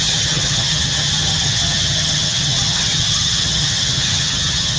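Steady outdoor ambience: an even, high-pitched hiss over a low rumble, with no distinct events.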